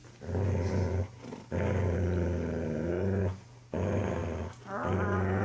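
Young wolfdog play-growling while roughhousing over a plush toy: four long growls with short breaks between them, the last one the loudest and rising in pitch at its end.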